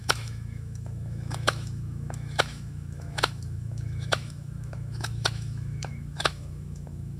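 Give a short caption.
Irregular sharp clicks and crunches, a few louder snaps among them, over a low steady hum.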